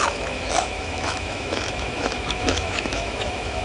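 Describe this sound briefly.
A person chewing and biting food close to the microphone, with scattered small crunches and clicks.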